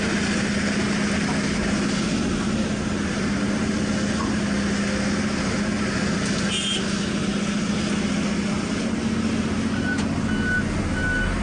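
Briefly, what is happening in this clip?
Volvo EC700 excavator's diesel engine running steadily with a low hum, heard from inside the cab as the machine digs.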